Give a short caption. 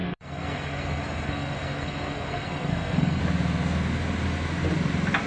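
Small electric fan running with a steady hum inside a homemade egg incubator.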